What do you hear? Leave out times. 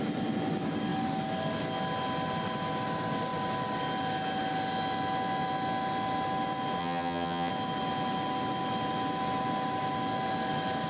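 Helicopter engine and rotor noise heard from inside the passenger cabin: a loud, steady drone with several steady high whining tones over it.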